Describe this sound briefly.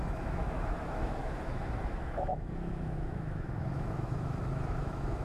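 Riding a Yamaha R15M at a steady cruise: a constant rush of wind over the microphone over the low hum of the bike's 155 cc single-cylinder engine.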